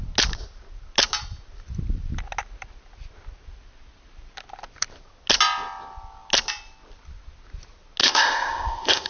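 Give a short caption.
WE Glock 19 gas blowback airsoft pistol firing about eighteen shots in uneven strings.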